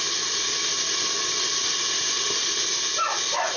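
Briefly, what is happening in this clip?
Beef steaks sizzling under the lid of a hot roasting pan, a steady hiss, the meat frying on the pan's stored heat with the hob switched off.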